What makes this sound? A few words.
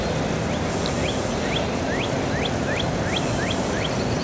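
wind and bird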